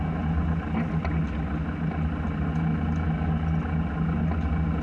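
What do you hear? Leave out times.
A fishing boat's engine running steadily with an even low hum, with a few faint clicks and knocks on deck over it.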